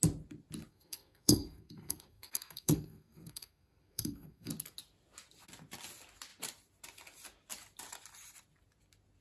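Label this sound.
brayer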